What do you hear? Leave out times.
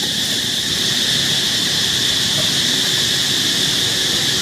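Steady chorus of insects, a constant high-pitched drone, over faint open-air background noise.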